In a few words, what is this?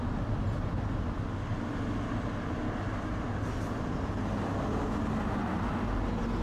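road traffic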